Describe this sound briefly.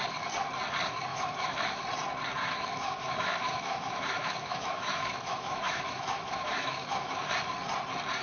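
Green coffee beans rattling and sliding inside a hand-held Iri-jouzu roaster, shaken back and forth over a gas flame in a steady rhythm. The beans are still roasting before first crack.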